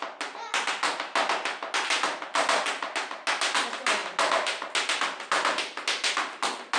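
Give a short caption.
Flamenco footwork (zapateado).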